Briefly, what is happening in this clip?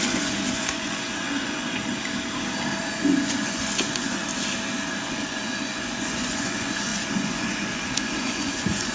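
Soft rustling and a few light clicks of cotton-gloved hands handling a wristwatch on a rubber strap, over a steady faint hiss with a constant thin tone.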